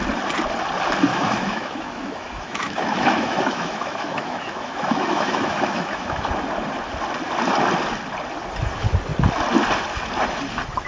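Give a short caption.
Brown bear wading through a shallow creek.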